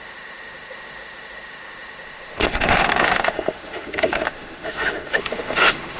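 A speargun fires underwater with a sudden sharp crack about two and a half seconds in, followed by several bursts of mechanical clatter and rattling that stop shortly before the end.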